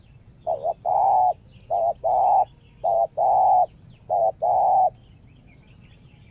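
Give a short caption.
Spotted doves cooing in short phrases of two or three low notes.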